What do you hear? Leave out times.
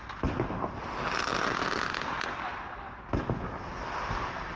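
Small firecrackers going off.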